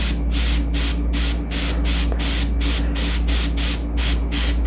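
Iwata Eclipse HP-CS airbrush with a 0.5 mm nozzle, fed at 33 psi, spraying in rapid short hisses, about three a second, as the trigger is pulsed. A steady low hum runs underneath.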